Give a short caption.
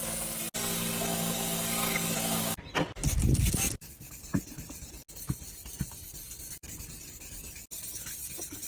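A small belt grinder runs with a steady hum while a steel paint scraper is held to its belt.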